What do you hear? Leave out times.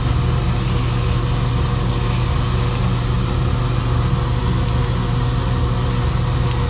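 Steady low mechanical hum with a faint higher tone above it, unchanging in level.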